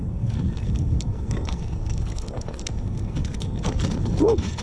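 Wind rumbling on the microphone around a kayak on the water, with scattered clicks and knocks as a fish is reeled to the side and swung aboard. A short rising-and-falling tone sounds near the end.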